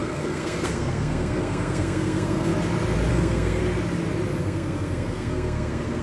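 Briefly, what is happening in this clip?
Bus cabin: a steady low hum from the bus while it stands.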